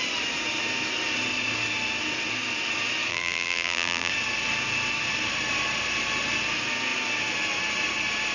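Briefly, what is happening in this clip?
Small grinder with a 3-inch pad and 36-grit disc, grinding body solder flush over a filled rust hole in sheet metal for a rough coarse cut.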